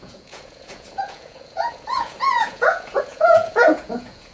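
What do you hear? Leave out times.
Young puppies, nearly four weeks old, whining and yelping.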